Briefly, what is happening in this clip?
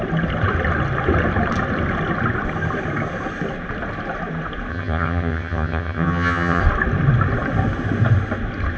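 Scuba breathing heard underwater: a steady rushing hiss from the regulator.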